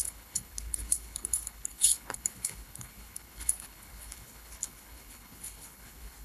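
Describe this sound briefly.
Double-pointed knitting needles clicking and tapping against each other in an irregular patter as stitches are knit in the round.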